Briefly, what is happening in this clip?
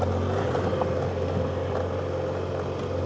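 BMW F800GS parallel-twin engine running steadily at low speed as the motorcycle is ridden slowly along a gravel track.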